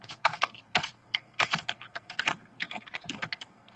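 Typing on a computer keyboard: irregular runs of quick keystrokes, with a brief pause shortly before the end.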